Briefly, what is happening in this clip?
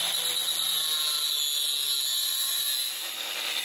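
Angle grinder with a thin .060-inch cut-off wheel cutting through the welds that hold a hook on a steel hitch adapter. A loud grinding hiss runs over the motor's whine, which rises and falls a few times as the wheel eases off and goes back into the cut.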